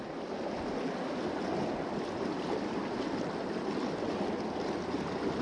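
Fast, shallow river current rushing over rocks in a riffle, a steady, even rush of water around the wader.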